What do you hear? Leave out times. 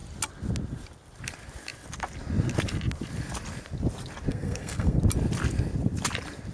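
Footsteps of a person walking through wet grass and heather on boggy ground, an irregular run of brushing and crunching steps over a low rumble on the microphone.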